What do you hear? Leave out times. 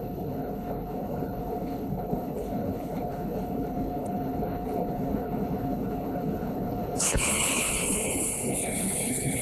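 Cold welding machine's torch welding a steel rod onto a steel sleeve.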